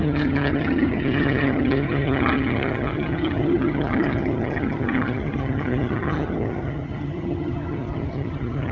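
Twin radial engines of a Beechcraft Model 18 (Pratt & Whitney R-985 Wasp Juniors) droning at power as the aircraft climbs away, gradually getting fainter.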